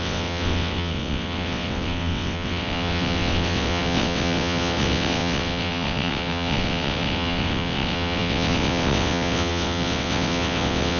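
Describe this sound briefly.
Heavy diesel farm machinery running steadily at working load.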